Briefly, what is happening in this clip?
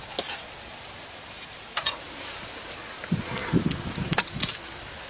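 Light knocks and clatter of cookware being handled.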